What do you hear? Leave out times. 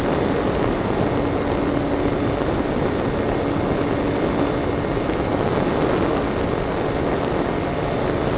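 Steady rush of air with a propeller hum that drops out and comes back several times: a radio-controlled electric motor glider in flight.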